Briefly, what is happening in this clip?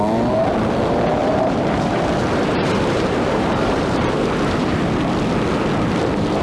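Husqvarna 701's single-cylinder engine running at road speed under heavy wind rush on the microphone.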